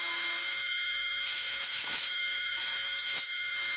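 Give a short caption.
Milling machine running with a 6 mm roughing end mill cutting a slot in an aluminium casting: a steady whine of several tones.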